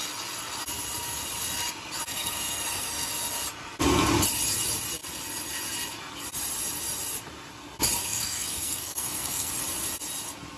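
Band-saw mill blade cutting lengthwise through a coconut log: a steady high hiss of the blade in the wood. The level drops and jumps back abruptly several times.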